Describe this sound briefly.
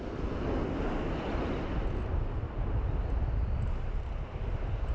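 Wind buffeting the microphone over surf breaking and washing against shoreline rocks: a steady rush with gusty swells in loudness.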